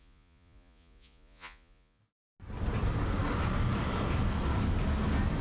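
A few light clinks of coins handled in a hand, the loudest just before a brief cut to silence; then the steady engine and road noise of a city bus heard from inside, which takes up the rest.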